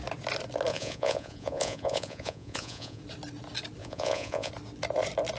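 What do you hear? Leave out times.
Cardstock and designer paper being folded and pressed flat while a Fast Fuse adhesive applicator is run along the box flaps: soft scattered rustles and small clicks.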